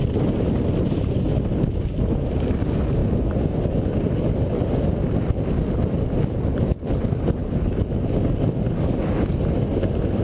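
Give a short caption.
Wind rushing over the microphone of a handlebar-mounted camera on a mountain bike riding fast down a dirt and gravel track, with tyre and frame rumble and a couple of brief knocks.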